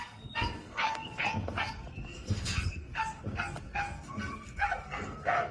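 Newborn puppies crying: a rapid run of short, high-pitched squeaky cries, about three a second.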